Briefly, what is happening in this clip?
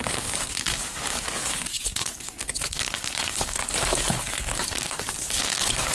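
Hands crushing and crumbling blocks of dyed gym chalk into powder: a gritty crumbling hiss broken by irregular sharp crunches and snaps as pieces break apart.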